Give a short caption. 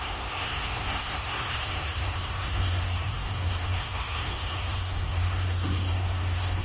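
Chicken in a tomato gravy sizzling with a steady hiss in a nonstick wok.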